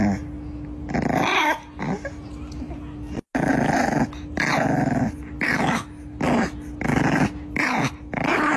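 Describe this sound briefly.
A bulldog puppy growling in repeated short bursts, some in quick runs and some single, with a steady faint hum underneath.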